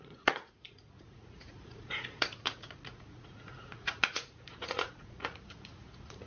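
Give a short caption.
Cooked lobster claw shell being cracked with a metal shell cracker: sharp cracks, crunches and metal clicks that come in several clusters as the tool is squeezed and repositioned.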